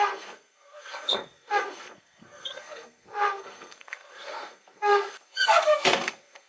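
Kick-up rudder and its fittings on a home-built plywood rowing skiff squeaking as the rudder is swung and its blade raised and lowered. There is a string of short, pitched squeaks, some gliding in pitch, and the loudest comes near the end with a falling pitch.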